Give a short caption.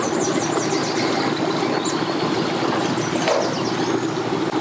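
Yamaha 200 outboard motor on a center-console boat, running steadily at low speed with an even hum.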